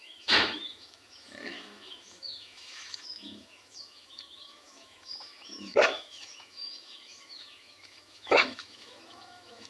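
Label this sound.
dog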